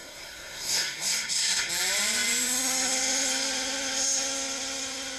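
Small two-stroke petrol engine of an HPI Baja RC car revving in quick blips, then held at a steady high-pitched buzz that slowly fades.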